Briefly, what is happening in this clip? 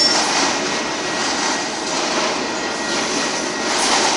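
Union Pacific manifest freight train's autorack cars rolling steadily past, a continuous rumble and rattle of wheels on rail.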